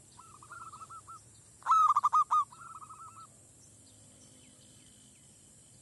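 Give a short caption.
Caged zebra dove (merbok) cooing very close to the microphone.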